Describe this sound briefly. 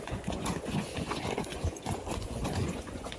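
Horse's hooves clip-clopping along a trail at a walk, an uneven run of hoof strikes.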